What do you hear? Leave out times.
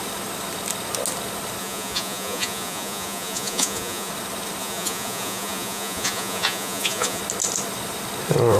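Plastic LEGO bricks clicking and rattling as pieces are picked out of a loose pile and handled.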